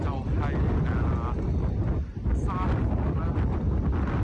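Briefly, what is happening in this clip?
Wind buffeting the microphone, a loud steady low rumble, with a voice heard faintly through it.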